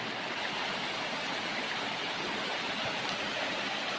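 Steady rush of a fast, rocky mountain stream, the water running over boulders in a continuous even noise.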